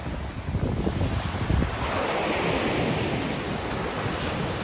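Rough sea surf breaking over rocks and washing up the sand, with wind rumbling on the microphone. A wave's wash swells up about two seconds in and stays loud.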